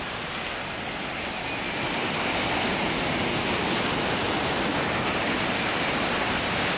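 Sea surf breaking and washing up the beach, a steady rush that swells to a peak about halfway through and eases off near the end.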